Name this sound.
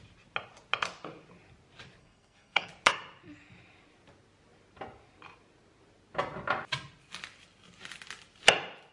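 food preparation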